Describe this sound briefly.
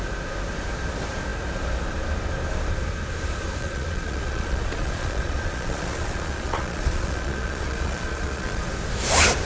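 Rustling of kimono and hakama fabric.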